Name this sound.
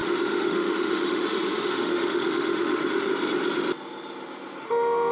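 RC dump truck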